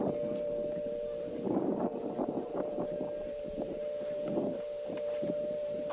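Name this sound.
wind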